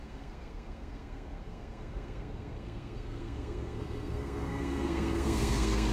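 Locomotive rumble with a deep steady hum, growing louder over the last couple of seconds as a Class 1200 electric locomotive draws nearer on the yard tracks.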